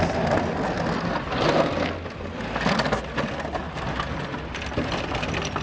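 Pickup truck's plow blade pushing and scraping packed snow across pavement: a loud, continuous crunching rush that swells twice, about two and three seconds in.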